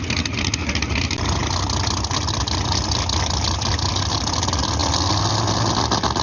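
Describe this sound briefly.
A car doing a burnout, its engine held at high revs with the tyres spinning and screeching in a dense, loud roar.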